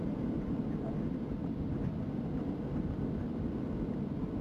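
Steady low engine hum and rumble inside the cabin of a Boeing 737 airliner taxiing.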